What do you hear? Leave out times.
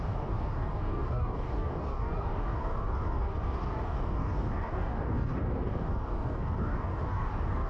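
Steady wind rush on the microphone, with tyre and motor noise from a Yugen RX11 dual-motor electric scooter riding along a road.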